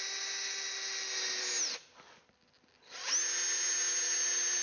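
Cordless drill driving screws into a wooden post. The motor spins up and runs steadily for about two seconds, winds down, and after about a second's pause runs again.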